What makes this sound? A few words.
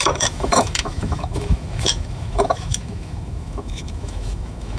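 hose clamp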